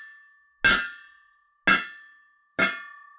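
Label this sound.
hammer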